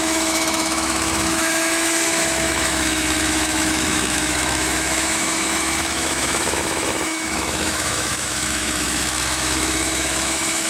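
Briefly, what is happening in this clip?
Electric hand mixer running at one steady speed, its twin beaters whipping softened butter in a plastic bowl, with a constant motor whine over a loud whirring hiss.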